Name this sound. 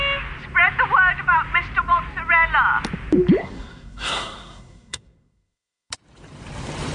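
sea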